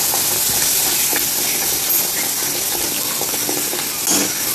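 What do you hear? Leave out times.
A puri deep-frying in hot oil in a kadai.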